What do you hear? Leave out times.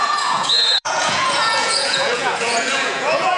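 Sounds of a basketball game echoing in a large gym: a ball dribbling on the hardwood court, shoes on the floor and players' voices calling out.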